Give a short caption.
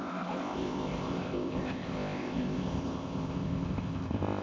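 Husqvarna 250 four-stroke motocross bike engine revving up and down repeatedly as it is ridden, heard from the rider's helmet camera.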